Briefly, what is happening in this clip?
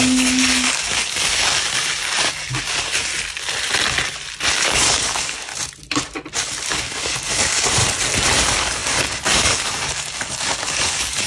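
Bubble wrap and paper packaging being handled, crinkling, rustling and tearing, with several louder tearing bursts.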